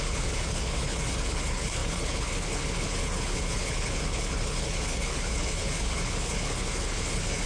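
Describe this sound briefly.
Steady loud drone of running engine-room machinery.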